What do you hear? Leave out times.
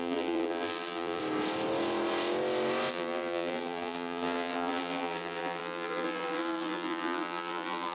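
Econo Rod class pulling tractor's engine at full throttle as it launches and pulls the sled down the track.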